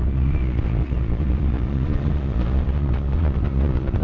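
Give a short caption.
Rental kart engine running steadily at racing speed, heard from on board.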